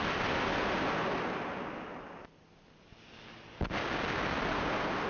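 Five-million-volt artificial lightning discharges: two sharp cracks about four seconds apart, each followed by a couple of seconds of loud rushing, crackling noise.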